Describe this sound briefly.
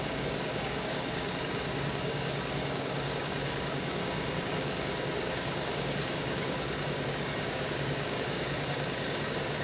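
Electric domestic sewing machine running as it stitches a seam through printed fabric.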